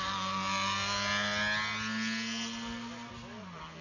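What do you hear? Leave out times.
Race car engine at high revs on a hill climb, its pitch rising and dropping as it accelerates and shifts gear.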